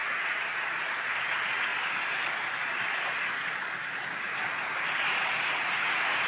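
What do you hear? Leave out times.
Gentle sea waves lapping and washing on the shore.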